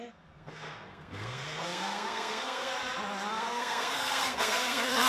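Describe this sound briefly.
Off-road rally car engine at high revs on a dirt stage.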